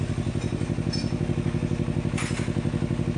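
Kawasaki Ninja 250 FI two-cylinder engine idling steadily at about 1,400 rpm, its even firing pulses clearly audible.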